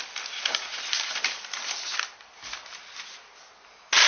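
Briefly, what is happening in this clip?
Crinkly wrapping material crackling and rustling as it is handled, in several stretches that start and stop abruptly, with quiet gaps between.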